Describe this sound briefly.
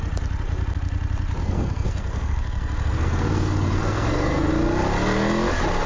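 Motorcycle engine running under way at low speed, with wind rumble on the helmet microphone.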